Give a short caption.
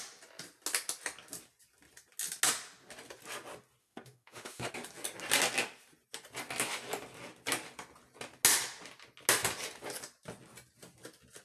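Clear plastic clamshell blister pack crackling, clicking and rustling as it is pried apart and handled by hand, in a long run of irregular crackles and snaps.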